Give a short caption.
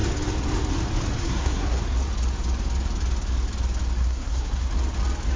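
Supercharged LS3 6.2-litre V8 running steadily at idle, with its accessory belt flapping and skipping.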